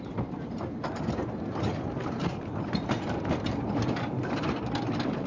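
Miners' tramway train in a slate mine rattling along its narrow-gauge rails: a dense, steady clatter of clicks and knocks.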